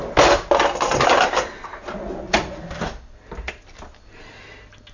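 Handling noise from the camera being picked up and moved over a kitchen counter, with objects on the counter being knocked. There is a sharp knock about half a second in, a short run of clatter over the next second, another sharp click about two and a half seconds in, then a few faint ticks.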